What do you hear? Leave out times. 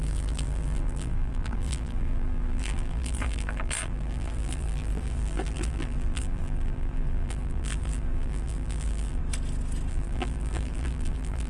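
Cellophane shrink wrap on a phone box being slit with a bare cutter blade and peeled off, giving scattered crinkles, scrapes and sharp crackles.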